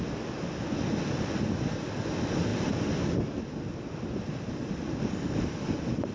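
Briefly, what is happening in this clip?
Airflow rushing over a wing-mounted camera's microphone on an Atos rigid-wing hang glider in gliding flight: a steady low wind rumble, with a couple of faint clicks.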